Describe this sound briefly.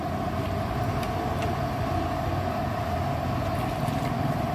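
Busy street ambience with motor traffic rumbling steadily.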